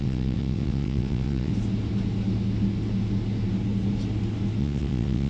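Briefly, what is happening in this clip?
Steady cabin noise inside a Boeing 777-300 rolling along the runway after touchdown: the drone of the engines and airframe, with a constant low hum under a rushing hiss.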